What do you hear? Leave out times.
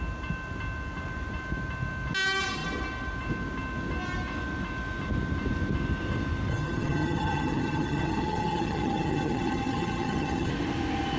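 An electric suburban train rumbles across a level crossing while the crossing bells ring steadily.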